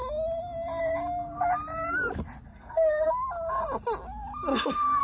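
Nine-month-old baby crying angrily in a run of long wails: one drawn out for about two seconds, then several shorter ones, pitching higher near the end.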